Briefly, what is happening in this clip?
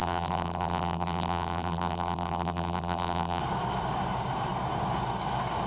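Large farm tractor diesel engines running steadily under load while pulling field implements.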